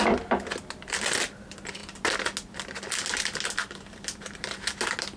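Foil blind-bag packet crinkling and crackling in irregular bursts as it is handled and opened by hand, dying down near the end.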